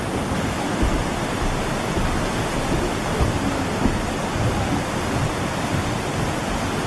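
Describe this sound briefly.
Waterfall, partly frozen over with ice, with water pouring down it in a steady, even rush.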